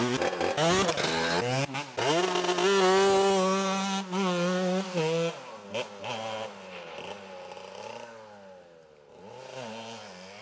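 Gas Gas EC 125 two-stroke enduro motorcycle engine revving hard, its pitch rising and falling, then held at high revs for a few seconds. About five and a half seconds in it drops to a quieter level, still revving up and down, and fades out near the end.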